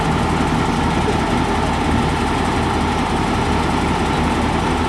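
A vehicle's engine running, heard from inside among its passengers: an even drone with no sudden sounds.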